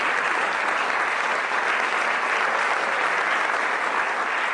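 Applause from a theatre audience and the performers on stage, many hands clapping at a steady level.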